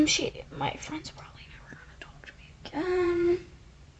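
Whispered talk, with a short, steady, drawn-out voice note at the start and another about three seconds in.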